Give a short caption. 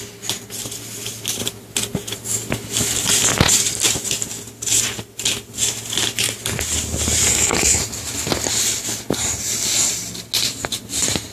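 Scattered taps, knocks and rustling as a baby crawls over a foam play mat among blankets and small toys.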